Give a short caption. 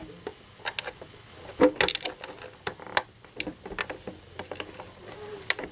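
Irregular plastic clicks and taps from an RC monster truck's plastic body shell being handled and fitted back onto the chassis.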